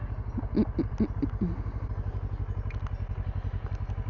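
Kawasaki ER-6n's parallel-twin engine running steadily at low revs, an even, rapid low pulse.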